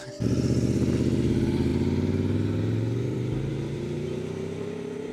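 Aprilia Tuono V4 motorcycle engine idling briefly, then pulling away about half a second in. Its note rises steadily as it accelerates and fades into the distance.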